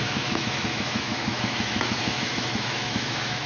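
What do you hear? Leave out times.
Omelette frying in a pan over a gas burner, a steady sizzling hiss with a low hum beneath, and a few sharp clicks of chopsticks and a spatula against the pan.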